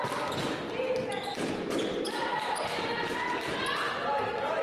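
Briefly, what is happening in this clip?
Basketball game play in a sports hall: the ball bouncing, with short high squeaks and calls echoing around the hall.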